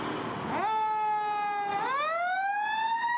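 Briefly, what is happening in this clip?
A 2003 Seagrave fire engine's diesel engine running and getting louder as the truck pulls out.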